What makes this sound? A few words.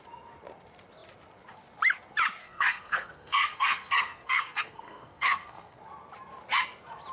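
dog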